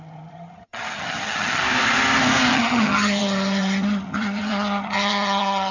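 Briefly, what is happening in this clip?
Rally cars racing past on a tarmac stage one after another, engines revving hard with pitch rising and dropping through gear changes as each approaches, goes by and fades. Two passes, each starting suddenly where the sound is cut.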